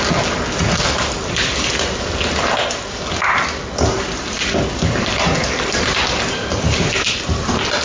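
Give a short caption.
Bare hands squeezing and mixing a sticky oat, seed and protein-powder mix bound with maple syrup in a stainless steel bowl, making an irregular crackling rustle.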